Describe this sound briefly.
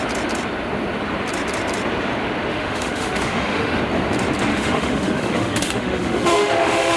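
An EMD SD45 diesel locomotive's 20-cylinder engine growing louder as the train approaches over a steel bridge. It passes close with its wheels clicking rapidly over the rail joints.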